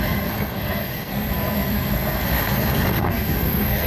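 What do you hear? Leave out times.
Empty coal cars of a freight train rolling past: a steady rumble and clatter of steel wheels over the rails.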